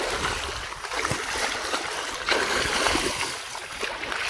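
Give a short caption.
Water splashing and trickling: an uneven, rushing wash with irregular small splashes.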